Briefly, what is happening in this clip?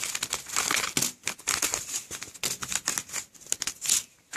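Foil-and-plastic fart bomb pouches crinkling as they are handled and shuffled. The crackles are irregular, with a few short pauses.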